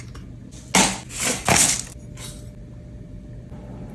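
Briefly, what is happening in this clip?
Kitchen preparation sounds: a series of sharp knocks and clinks of ice cubes and glassware, some ringing briefly.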